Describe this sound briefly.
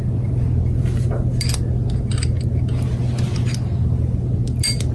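Light metal clicks and clinks of a steel spanner being fitted onto a nut on a threaded bolt.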